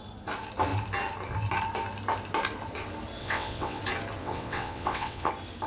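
Cashews, almonds and pistachios frying in desi ghee in a kadhai: a spoon stirs them, scraping the pan and knocking the nuts about over a light sizzle. The clicking and scraping start about half a second in.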